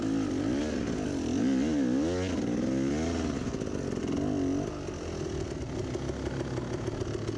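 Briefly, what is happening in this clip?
Enduro dirt bike engine working up a slippery muddy uphill trail.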